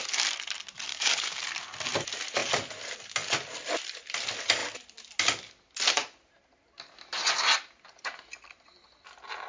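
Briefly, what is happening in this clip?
Plastic packaging bags crinkling as white 120mm ARGB case fans are pulled out of their box and unwrapped.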